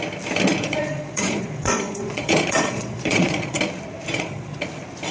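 Steel spatula scraping and clinking against a pan as fried garlic, green chillies and masala are stirred, in repeated short strokes, with one sharp clack a little under two seconds in.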